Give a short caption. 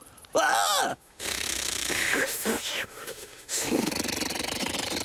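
A man's wordless vocal noises.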